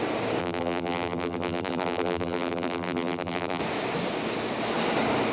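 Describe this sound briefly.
R143 subway train running at speed in a tunnel, heard from inside the car: a steady wheel-on-rail rumble with occasional clacks over rail joints.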